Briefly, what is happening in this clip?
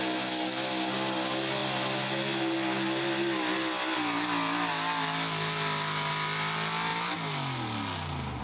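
Modified Ford F-150 pulling truck's engine run at high revs under full load while dragging a weight-transfer sled.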